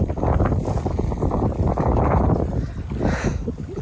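Wind buffeting the microphone in gusts: a low rumbling noise that swells just after the start and is loudest around the middle.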